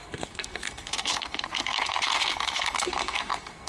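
Breadstick-and-chocolate-dip snack cup being handled, its peeled-back foil lid and plastic packaging crinkling in a rapid crackle as the breadsticks are pulled out of the dip.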